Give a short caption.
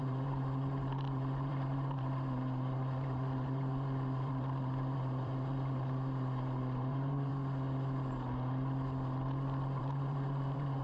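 Ski-Doo 900 turbo snowmobile's turbocharged three-cylinder four-stroke engine running steadily at trail-cruising speed, heard from the rider's seat.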